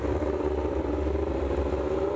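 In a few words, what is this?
motorcycle engine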